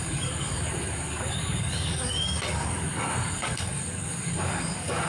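Steady high-pitched insect chorus, broken by a sharp click about two seconds in and two more about a second later, with a few brief high chirps.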